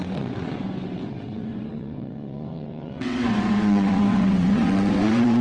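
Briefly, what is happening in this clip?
Toyota Land Cruiser pickup engines revving hard.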